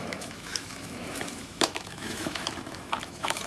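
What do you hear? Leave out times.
Plastic food bags crinkling and rustling in irregular bursts with small clicks as a toddler handles packets of dried food in a cardboard box.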